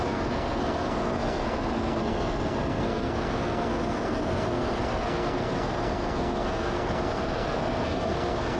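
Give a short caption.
Yamaha GP1800R SVHO jet ski's supercharged four-cylinder engine running at a steady cruise.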